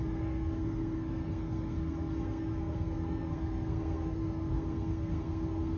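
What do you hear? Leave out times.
Airliner cabin noise during the climb after takeoff: jet engines and airflow making a steady low rumble with a constant droning hum over it.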